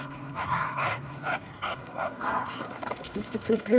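A dog barking repeatedly in rapid short barks, about three a second.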